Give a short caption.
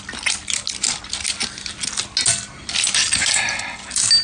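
Cooked clam shells clicking and clinking against each other and against a stainless steel bowl as chopsticks and fingers stir and pick through them.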